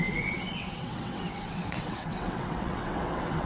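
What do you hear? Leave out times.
Outdoor ambience with a steady low hum, over which birds give short chirps and whistles.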